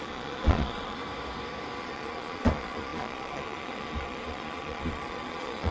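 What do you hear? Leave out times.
Hair dryer blowing steadily on a kitten that is being dried after a shampoo, its motor giving a steady hum. A few short low thumps.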